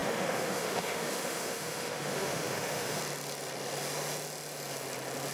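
Propane torch flame hissing steadily against a microwave's spinning plastic cooling fan, over a steady hum from the fan motor. The hum drops in pitch a little between one and two seconds in.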